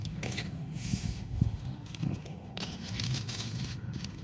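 Hand pressing and working potting soil in a small plastic pot: scattered soft crunches and scrapes of soil.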